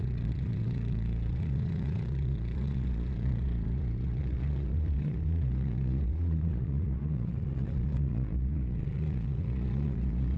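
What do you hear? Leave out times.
Small fishing boat's engine running steadily and loudly, with no break.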